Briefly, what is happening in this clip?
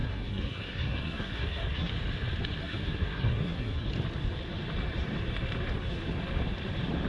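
Wind rushing over a handheld action camera's microphone carried on a moving bicycle: a steady, loud low rumble.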